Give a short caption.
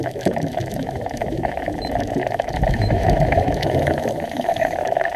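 Water bubbling and gurgling.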